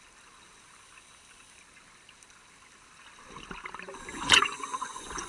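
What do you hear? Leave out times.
Scuba diver breathing through a regulator, heard underwater.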